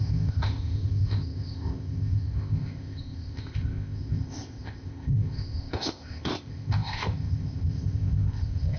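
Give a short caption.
Metal spatula knocking and scraping against a metal wok as cooked mustard greens and broth are scooped out into a bowl.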